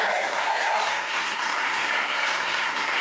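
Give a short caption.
Small audience applauding steadily.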